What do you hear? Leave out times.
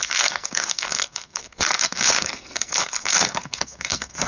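A trading card pack's wrapper being torn open and crinkled by hand: a run of crackling and rustling.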